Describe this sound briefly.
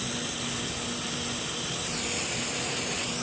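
Air-acetylene brazing torch burning with a steady, loud hiss as it heats a rebuilt copper refrigerant-line joint on an AC condenser coil for brazing.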